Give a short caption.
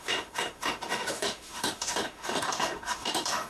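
Metal clinks and scraping as nuts and fittings are worked by hand on a small steam engine on the bench.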